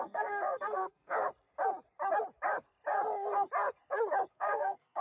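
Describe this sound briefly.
Pack of coonhounds baying and barking at an animal caught in a wire cage trap.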